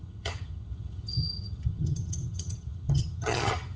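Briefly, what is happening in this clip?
Small hand tools clicking and tapping on a smartphone's parts during a repair, in irregular sharp clicks.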